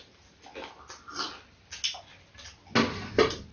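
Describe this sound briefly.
Fried chicken being eaten by hand: scattered short crunches, smacks and tearing sounds.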